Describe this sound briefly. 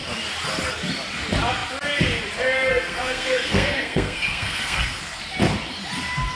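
1/10-scale electric 2WD RC buggies with 17.5-turn brushless motors racing on an indoor carpet track: a steady whine and tyre hiss, with several sharp knocks from the cars landing and hitting things. Voices of other drivers in the hall come and go over it.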